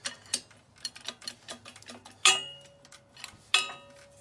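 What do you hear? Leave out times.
Steel plate clanking and clicking against the steel frame of a hydraulic tubing bender as it is handled and set in place: a string of irregular metal clicks and knocks.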